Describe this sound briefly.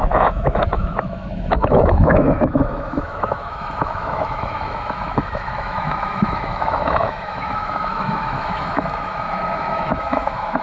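Muffled underwater sound picked up by a camera held beneath the river's surface: a steady gurgling wash with a faint low hum.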